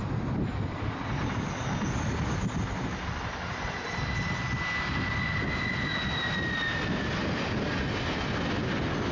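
Red double-deck electric regional passenger train passing, with a steady high whine that drops a little in pitch as it goes by. Heavy wind rumble on the microphone.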